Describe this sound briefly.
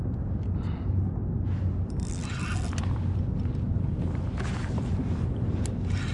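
Steady low wind rumble on an outdoor microphone.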